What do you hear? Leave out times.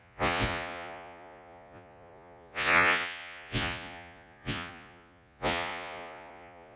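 World Class Fireworks 'Beyond The Glory' 5-shot roman candles firing: about twenty sharp bangs at uneven intervals, some in quick pairs, each trailing off in an echo.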